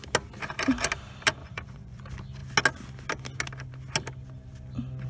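Irregular sharp clicks and clinks of hands working loose metal parts around the clutch pedal and master cylinder linkage under a truck's dashboard, over a steady low hum.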